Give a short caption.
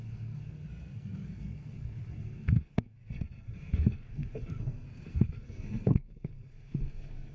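Knocks and clatter of fishing tackle being handled on a boat, over a steady low rumble, with a few short bursts of hiss.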